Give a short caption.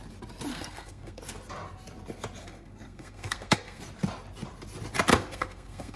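Hands rummaging in an open cardboard box of dishwasher tablets: cardboard flaps rustling and scraping.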